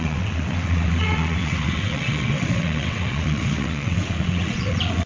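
Steady low rumble of road traffic with a low hum underneath. The sound drops out for an instant about four and a half seconds in, after which a plastic bag crinkles.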